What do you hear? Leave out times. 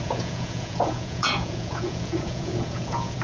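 Pots, pans and utensils clattering on a stovetop and counter: scattered clinks and knocks.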